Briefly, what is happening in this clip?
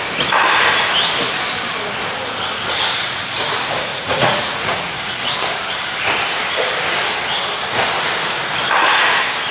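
Several electric 1/10-scale RC stadium trucks racing: their motors whine, rising and falling as they speed up and pass, over a continuous hiss of tyres on the track surface.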